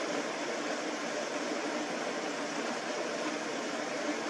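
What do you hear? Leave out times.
Steady, unchanging rushing noise with a faint hum in it, like a fan or air conditioner, with no breaks or separate events.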